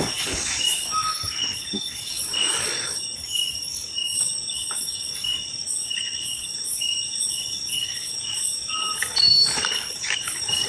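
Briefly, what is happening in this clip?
Night insect chorus: crickets and other insects trilling steadily, with a regular pulsing chirp under high continuous tones. A few brief rustles break in.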